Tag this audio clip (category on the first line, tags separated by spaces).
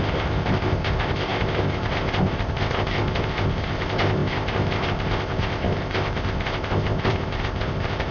Soundscapes > Indoors
ambience inside rain room roomtone weather